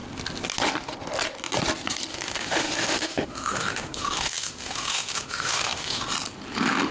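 Mr. Potato potato crisps being bitten and chewed: a close, irregular string of sharp crunches.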